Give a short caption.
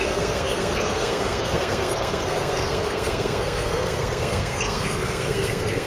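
Insects buzzing over a steady background noise, with scattered short high chirps.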